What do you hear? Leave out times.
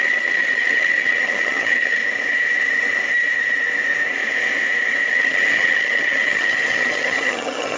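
Metal lathe boring out a bearing recess inside a tractor front-axle arm: a steady cutting noise over the lathe's running.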